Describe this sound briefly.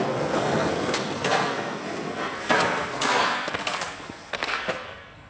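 Skateboard wheels rolling on smooth concrete, with repeated sharp clacks and slaps of decks hitting the ground as skaters pop tricks and land.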